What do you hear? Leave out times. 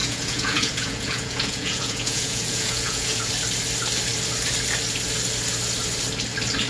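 Kitchen faucet running steadily into a stainless steel sink, the stream splashing over hands and leaves as turnip greens and kale are rinsed under it.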